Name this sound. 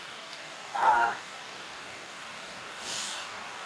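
background noise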